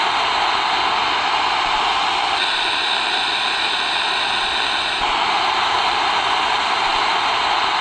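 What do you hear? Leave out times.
Steady static-like hiss, with no speech.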